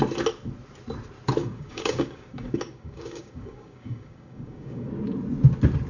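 Small odds and ends clattering and rattling as they are sorted and lifted out of a cluttered kitchen junk drawer, in a string of short knocks and clicks. A single heavy thump comes near the end.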